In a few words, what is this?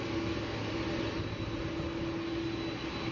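jet engine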